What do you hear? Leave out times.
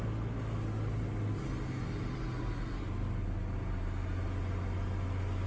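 Massey Ferguson 6180 tractor's straight-piped six-cylinder diesel engine running steadily while driving, heard from inside the cab. The engine note changes pitch a few times.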